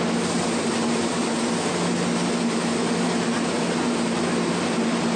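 Stopped NJ Transit commuter train humming steadily: an even low drone over a fan-like hiss, with no change in pitch or level.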